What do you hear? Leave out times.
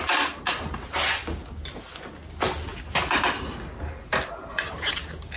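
Irregular clicks, taps and knocks of hand tools working at a stuck motorcycle part pressed into a bakelite grommet, as it is forced out.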